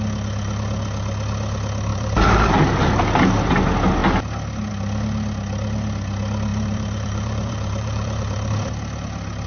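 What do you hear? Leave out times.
A vehicle engine idling steadily at a low pitch.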